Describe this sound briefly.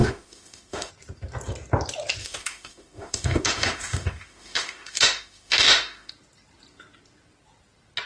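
Hands squishing and kneading glossy clear slime: irregular wet squelches, clicks and small pops.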